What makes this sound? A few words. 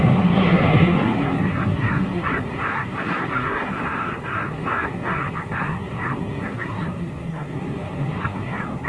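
seabird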